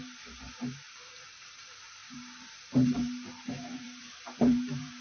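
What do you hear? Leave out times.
Chopped garlic frying in hot mustard oil in a kadhai, a steady sizzle as it browns. A wooden spatula stirs it, scraping and knocking against the pan.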